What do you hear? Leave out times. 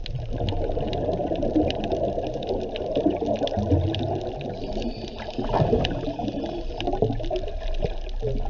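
Muffled water noise heard through an underwater camera housing.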